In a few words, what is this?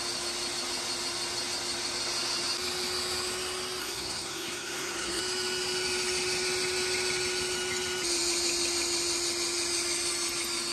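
shop vacuum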